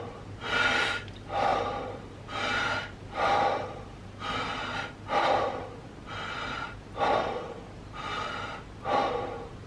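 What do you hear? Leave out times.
A man doing Wim Hof method breathing.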